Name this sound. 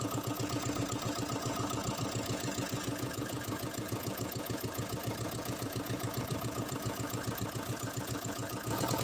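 boat engine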